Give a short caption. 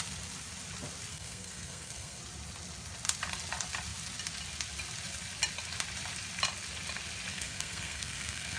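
Sliced onions and chicken pieces sizzling in oil in a nonstick frying pan while a spatula stirs them, scraping and clicking against the pan.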